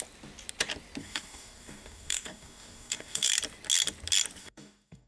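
Hand ratchet clicking in short, irregular runs as a bolt is turned into a brake caliper, cutting off abruptly about four and a half seconds in.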